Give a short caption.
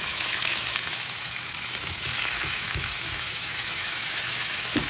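Spinach, zucchini and onion sizzling in oil in a nonstick frying pan while a silicone spatula stirs them, with scattered light knocks of the spatula against the pan.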